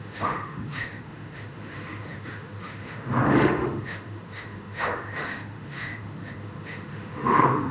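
Brush strokes through a long-haired dog's coat, faint short scratchy strokes about two a second, with two louder noises about three and a half and seven and a half seconds in.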